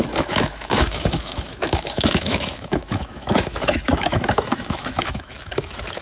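Clear plastic wrap torn off a cardboard trading-card box and crinkled, then the cardboard box opened and the card packs inside handled: a run of irregular crackles, rustles and taps.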